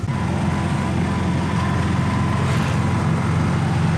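Steady engine and road noise heard from inside the cab of a moving vehicle, a low even drone.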